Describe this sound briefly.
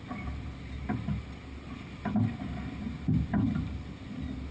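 On-board sounds of a small sailing yacht under way in light wind: irregular knocks and clunks from the boat and its deck gear, with a few low rumbles.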